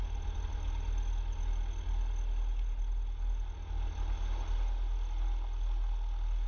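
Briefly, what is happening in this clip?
Diamond DA-40 light plane's piston engine and propeller running steadily at low taxi power, heard from under the wing with a heavy low rumble.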